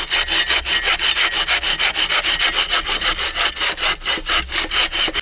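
Lightweight hand saw cutting through a dry, weathered log in quick, even strokes, several a second, stopping abruptly near the end.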